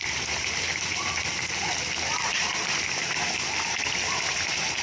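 Hot oil sizzling steadily with many small scattered pops as batter-coated banana slices deep-fry.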